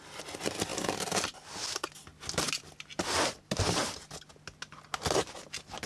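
Utility knife slitting packing tape on a cardboard box, in a series of short scraping, tearing strokes, with the cardboard box being knocked and turned over about halfway through.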